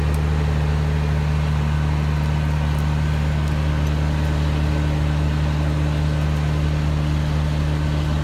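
Sugarcane harvester's diesel engine running at a steady speed, a deep even hum that holds the same pitch throughout.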